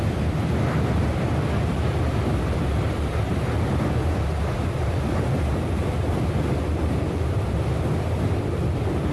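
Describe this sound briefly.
Indian Railways passenger train coaches rolling across a steel truss bridge: a loud, steady low rumble of wheels on the rails and bridge.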